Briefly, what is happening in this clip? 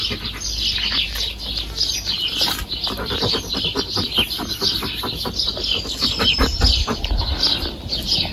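Wolf panting quietly and steadily in quick, even breaths with its mouth open.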